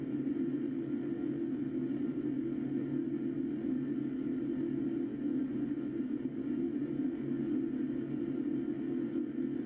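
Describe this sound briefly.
Static noise run through a '500x' effect, heard as one loud, unbroken low drone with a steady hiss above it.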